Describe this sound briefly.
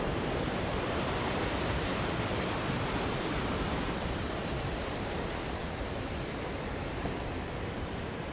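Ocean surf breaking and washing against a rocky shoreline, a steady rushing that swells and eases, with some wind on the microphone.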